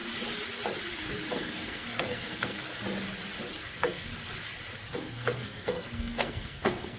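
Tomato purée and fried onions sizzling in a frying pan as a wooden spatula stirs them. The spatula knocks and scrapes against the pan, and the knocks come more often and louder in the second half.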